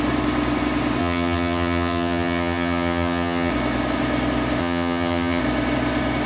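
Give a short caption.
The engine of a river passenger boat runs steadily, heard from on board, with an even, unbroken hum and no change in speed.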